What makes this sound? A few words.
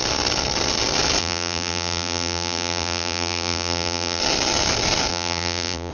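MIG welder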